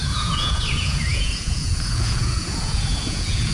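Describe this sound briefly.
Birds calling in short, slurred whistled notes that come in several bursts, over a steady high insect buzz.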